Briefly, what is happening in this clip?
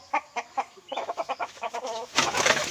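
Two roosters fighting, with frequent short clucks and squawks.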